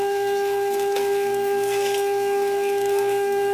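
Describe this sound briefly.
Steady electrical hum at one mid pitch with its overtones, in the recording's audio chain, with a few faint clicks.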